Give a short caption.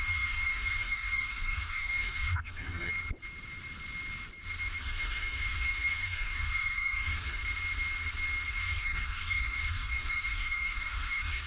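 Steady cabin noise of a single-engine light aircraft in flight.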